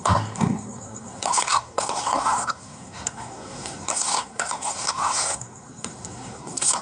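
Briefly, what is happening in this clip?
Metal spoon scraping and clinking against a stainless steel mixer-grinder jar and tiffin box as thick ground mustard-poppy paste is scraped out. It comes in irregular bunches of short clinks and scrapes.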